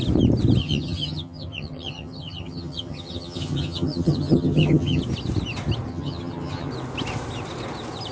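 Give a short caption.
Chicks and ducklings peeping continuously in rapid, high, short chirps.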